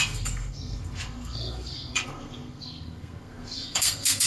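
Hands working a chrome shower riser rail and its sliding holder: about four sharp clicks in quick succession near the end, with faint high chirps before them.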